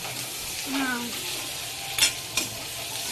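Onions and capsicum sizzling as they fry in oil in a kadhai, stirred with a spatula. The spatula clinks sharply against the pan twice about two seconds in.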